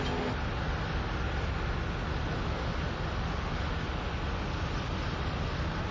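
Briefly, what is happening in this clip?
Steady low rumble of road traffic and vehicle engines, with wind on the microphone.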